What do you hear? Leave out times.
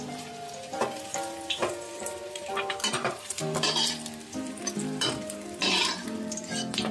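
Bitter gourd slices sizzling in mustard oil in a wok while a metal spatula stirs and scrapes against the pan in repeated sharp strokes. The gourd is fully fried and is being scooped out of the oil.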